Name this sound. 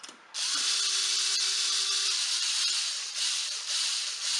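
power drill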